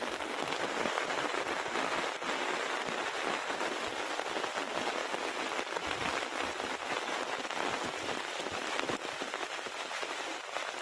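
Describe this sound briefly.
Heavy rain falling steadily: an even hiss dotted with many small drop ticks.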